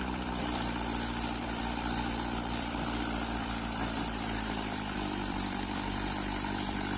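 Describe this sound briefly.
Mahindra Arjun 555 DI tractor's diesel engine, together with a JCB 3DX backhoe, revving hard under load as the tractor and its loaded trolley are pushed out of deep mud.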